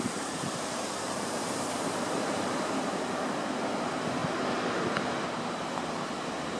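Steady, even rumble of a Rhaetian Railway train led by a Ge 4/4 II electric locomotive as it approaches, with wind on the microphone.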